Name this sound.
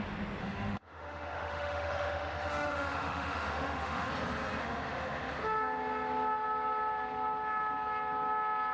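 train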